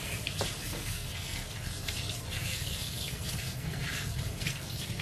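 Water running from a hose into a bathtub, a steady rush with irregular splashes.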